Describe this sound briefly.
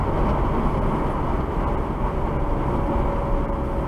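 Car engine and road noise picked up inside the cabin by a dash cam's microphone while driving.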